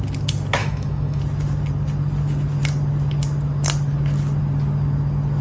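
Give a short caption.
LEGO plastic pieces being handled and snapped together.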